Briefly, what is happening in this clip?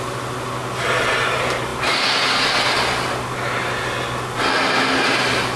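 A man breathing hard from the strain of holding bodybuilding poses.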